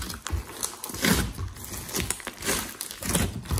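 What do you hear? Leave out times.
Hands kneading, squeezing and stretching a thick mass of slime with clay mixed in, giving a dense, irregular stream of sticky squishes and crackles.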